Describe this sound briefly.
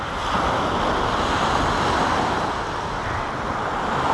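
Sea waves breaking on a shingle beach.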